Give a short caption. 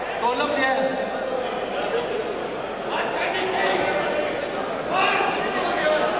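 Men's voices talking and calling out, echoing in a large indoor sports hall.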